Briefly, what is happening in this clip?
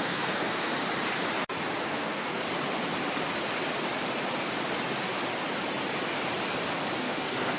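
FlowRider sheet-wave machine: a steady, loud rush of water pumped in a thin, fast sheet up its padded slope.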